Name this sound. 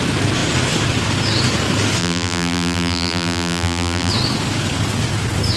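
bird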